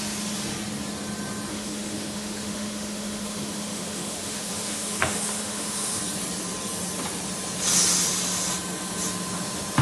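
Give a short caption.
Tyre workshop noise.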